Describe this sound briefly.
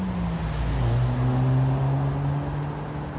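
Road traffic: a steady low rumble.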